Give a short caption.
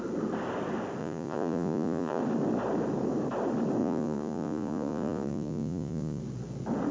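Continuous battle noise of artillery explosions and gunfire, dense and unbroken, with a few falling whistles.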